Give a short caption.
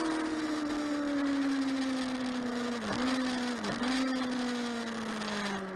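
Motorcycle engine on a closed or easing throttle, its note falling steadily as the bike slows.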